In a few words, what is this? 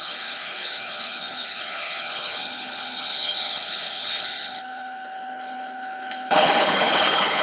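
band saw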